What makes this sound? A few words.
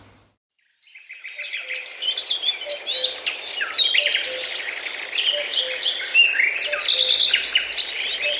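birds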